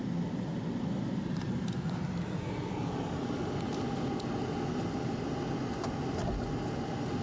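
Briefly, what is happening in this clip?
Car engine running with road noise, heard from inside the cabin as the car drives, at a steady level.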